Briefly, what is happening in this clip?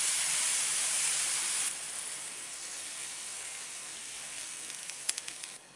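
Pork pieces and onions sizzling in hot oil in an open frying pan.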